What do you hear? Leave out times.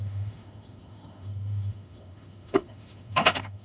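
A wire whisk clinks and scrapes against a glass baking dish as boiled potatoes are mashed, giving sharp irregular clicks.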